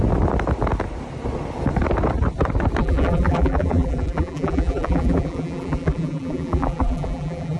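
Wind buffeting the microphone from a moving Jeep Wrangler, over a low, steady rumble of the vehicle driving through snow. Irregular gusts and crackles fill most of it, then ease into a steadier rumble near the end.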